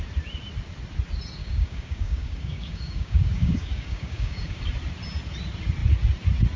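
Wind buffeting the microphone in irregular low gusts, with scattered short bird chirps over it.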